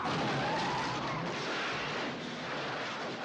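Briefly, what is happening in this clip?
Movie car crash: a tyre squeal falls in pitch.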